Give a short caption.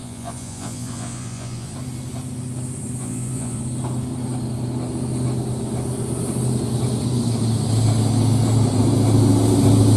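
1913 Hunslet-built steam locomotive 2705 working toward the listener.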